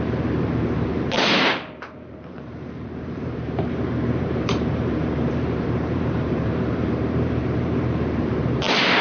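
Two .22 LR rifle shots from a Derya TM22, about seven and a half seconds apart, firing Aguila Super Maximum 30-grain hyper-velocity rounds, each a sharp crack with a short echo in the indoor range. A steady low hum runs underneath.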